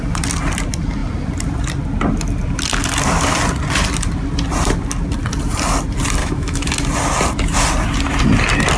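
Hands rubbing and shifting against skin and clothing as a patient's neck is positioned for a chiropractic adjustment: soft scraping and rustling with scattered faint clicks, over a low steady hum.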